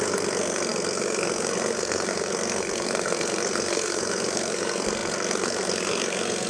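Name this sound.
car engine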